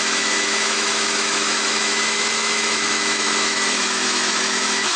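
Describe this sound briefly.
Corded electric saw cutting through a weathered 2x4 board in three runs.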